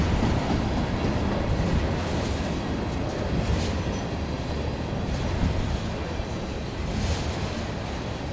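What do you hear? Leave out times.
Freight locomotive's multi-chime air horn.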